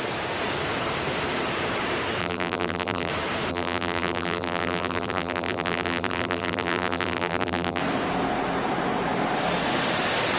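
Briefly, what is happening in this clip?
Steady rushing noise with no clear rhythm, and a faint steady hum joining late on.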